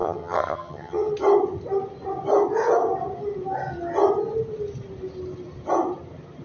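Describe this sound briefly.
Several shelter dogs barking repeatedly in overlapping volleys from other kennels, going on all the way through.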